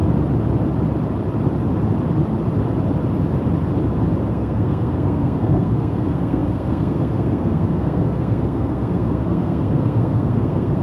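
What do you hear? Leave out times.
Steady road and tyre noise with engine hum inside a car cruising at motorway speed.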